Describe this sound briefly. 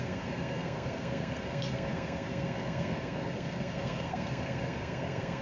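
Steady hum of a running kitchen appliance or fan.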